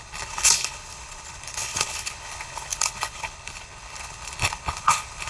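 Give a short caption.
Footsteps through forest undergrowth, fading as the walker moves away: sparse rustling and twig snaps.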